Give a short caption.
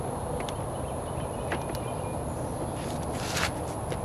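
A few sharp plastic clicks and knocks as a turn-signal lamp housing is handled and fitted into place, over a steady outdoor background with a thin, high insect drone.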